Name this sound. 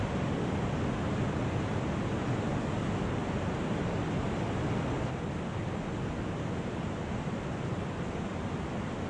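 stream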